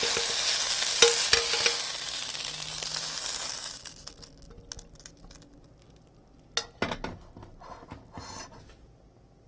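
Sliced onions sizzling in a frying pan as they are scraped out with a spatula, with light clicks of the spatula on the pan; the sizzle dies away over the first four seconds. About seven seconds in come a few sharp knocks and a short scrape as the last of the onions are pushed onto the plate.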